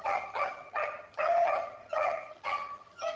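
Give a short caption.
Beagles baying on a rabbit's trail.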